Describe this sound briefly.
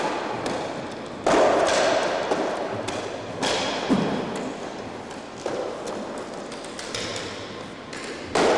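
Nunchaku being swung, struck and caught during a kata.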